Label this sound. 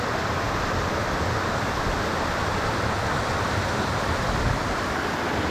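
rushing water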